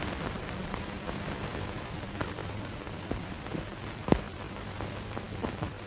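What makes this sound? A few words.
accordion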